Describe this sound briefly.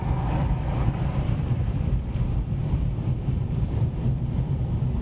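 Car driving on a city road, with the engine and tyres making a steady low rumble.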